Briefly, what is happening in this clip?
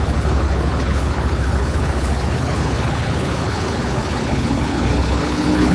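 City street ambience: steady low-speed motor traffic on a narrow street, with passers-by talking in the background.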